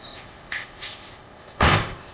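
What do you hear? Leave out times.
Steady low road and engine noise inside a moving Jeep's cabin, with a few faint clicks.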